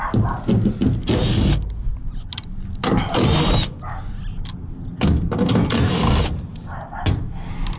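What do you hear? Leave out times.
Cordless drill/driver run in repeated short bursts, backing screws out of the sheet-metal access panels of a rooftop package AC unit. Sharp clicks and knocks of the bit and panel come between the bursts.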